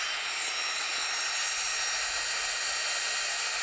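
Flextail Gear battery-powered mini air pump running steadily, blowing air into an inflatable sleeping mat through its valve: an even, airy whirring hiss with no breaks.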